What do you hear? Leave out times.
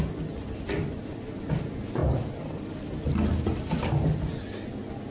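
Cats' paws thudding and scrabbling on a wooden floor as they pounce and scamper, a scatter of soft knocks.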